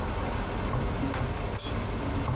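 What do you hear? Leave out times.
Metal spoon clinking and scraping against a steel wok as stir-fried vegetables and noodles are tossed: irregular clinks.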